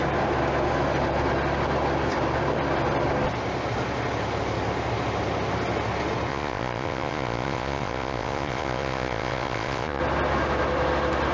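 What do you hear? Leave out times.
Steady vehicle engine and traffic noise, a low hum under a broad rush, changing abruptly several times as the shots cut.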